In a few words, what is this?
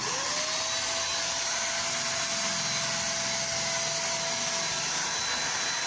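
spray gun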